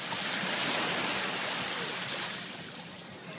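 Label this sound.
ocean waves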